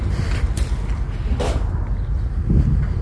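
Footsteps on concrete pavement, a few soft steps over a steady low rumble.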